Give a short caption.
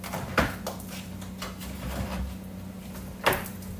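Kitchenware handled at a bowl of glaze.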